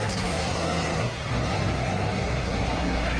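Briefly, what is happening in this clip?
Super stock pulling tractor's diesel engine running at a fairly steady pitch, loud and close.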